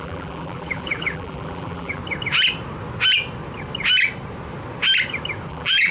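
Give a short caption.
Blue-faced honeyeater calling.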